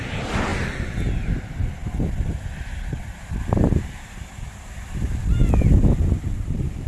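Wind buffeting the microphone in gusts, with a motorcycle going past on the road about midway; the strongest gusts come a little after it.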